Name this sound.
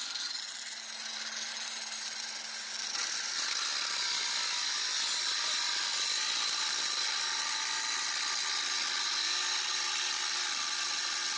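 angle grinder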